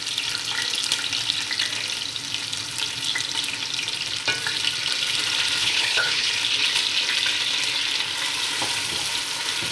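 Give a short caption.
Sliced onions sizzling in hot oil in a large metal pot, loudest in the first two-thirds. After a brief break the sizzle is quieter, and a metal spoon scrapes and taps against the pot several times as the onions are stirred.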